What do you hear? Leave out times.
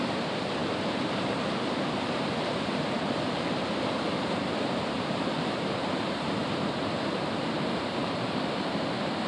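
Rushing floodwater of a swollen mountain river, a steady whitewater rush raised by heavy rain.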